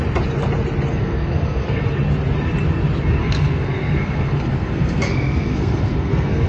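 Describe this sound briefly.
Tractor diesel engine idling steadily, with a few light knocks and clicks as someone climbs into the cab.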